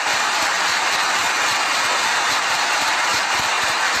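Large multi-cylinder marine diesel engine of a ferry running, heard up close in the engine room as a loud, steady wash of mechanical noise.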